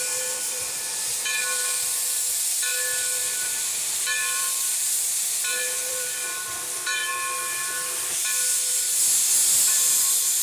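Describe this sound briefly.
Black River and Western 2-8-0 #60, a Consolidation steam locomotive, hissing loudly as steam blows out around its cylinders.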